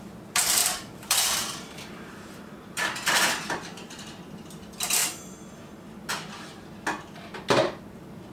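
Metal muffin tins clanking and scraping against a small countertop June oven's rack and walls as they are worked in, a snug fit: a run of short clatters with pauses between.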